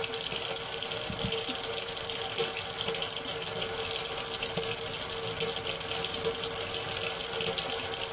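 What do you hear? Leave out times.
Kitchen sink tap running steadily, the stream splashing into the basin with a steady tone under the splash.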